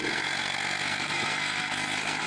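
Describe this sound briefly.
Diesel tractor engine working under load as it pulls a trailer stacked with rice sacks through deep mud, running steadily.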